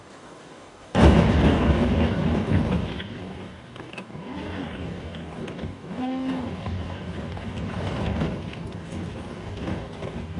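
A vehicle driving on a dirt logging road, heard through a dashcam: loud tyre and road rumble that starts suddenly about half a second in, with a couple of brief rising-and-falling whines midway. Before it, a quiet outdoor hush.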